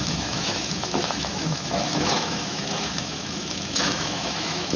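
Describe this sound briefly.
Semolina halwa sizzling in ghee in a pan as it is roasted, stirred and scraped with a wooden spatula.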